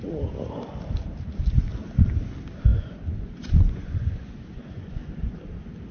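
Irregular low thumps and rumbling from close handling of the microphone, loudest three times in the middle of the clip, with faint rustling of dry pine needles as a hand picks through burnt ground for morels.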